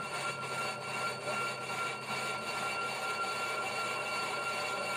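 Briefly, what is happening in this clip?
Metal lathe turning a large spinning metal part, the cutting tool taking a cut across its face with a steady high whine.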